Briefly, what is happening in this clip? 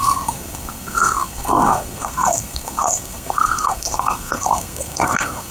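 Biting into a macaron and chewing it, with many small crisp crackles from the shell.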